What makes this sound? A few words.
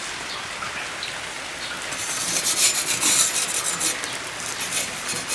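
spatula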